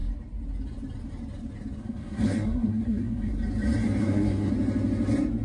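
Chevy wrecker's engine running through a new single exhaust with a Thrush muffler, getting louder about two seconds in as it is revved and dropping back near the end. It won't settle to a smooth idle, which the owner puts down to a faulty carburetor.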